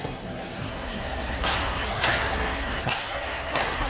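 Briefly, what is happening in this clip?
Ice hockey play.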